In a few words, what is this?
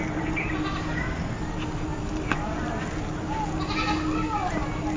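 goat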